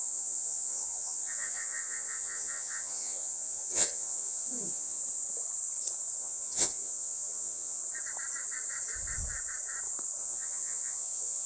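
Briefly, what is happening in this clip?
Night insect chorus: a steady, high-pitched drone of crickets, with short bouts of a lower pulsing trill. A few sharp clicks break through it, about five in all and louder than the chorus.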